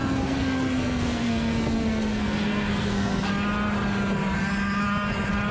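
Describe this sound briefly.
Rotax DSB two-stroke kart engine running at high revs on track.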